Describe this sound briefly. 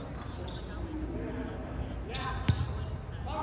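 Indoor volleyball play: the ball is struck and hits the court with sharp, scattered smacks, and players' voices call out, all echoing in a large gym hall.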